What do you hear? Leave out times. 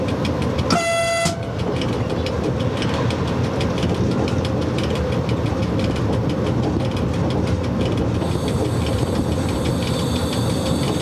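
Running noise of an FS E.656 electric locomotive heard from its cab: a steady rumble of wheels on rail and running gear while the train travels along the line.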